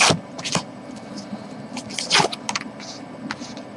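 A deck of tarot cards being handled and drawn: short rustles and snaps of card stock. There is a burst at the start, a sharp snap just under a second in, and another rustle a little past two seconds.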